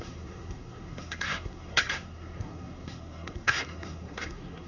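Metal spatula scraping and clattering across a steel plow-disc wok (discada) while stirring frying diced potatoes: several separate strokes a second or two apart, the loudest about two seconds in, over a steady low hum.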